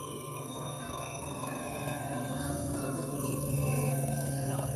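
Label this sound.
tractor engine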